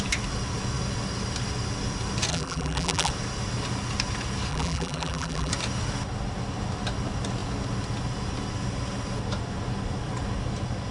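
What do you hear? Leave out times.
Steady low mechanical drone of industrial machinery, unchanging throughout, with a few faint clicks and taps as wiring is handled in a steel control cabinet.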